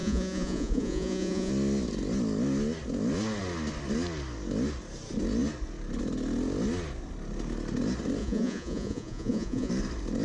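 Yamaha dirt bike engine revving up and down over and over as it climbs a steep, rough trail, the pitch rising and falling every second or so.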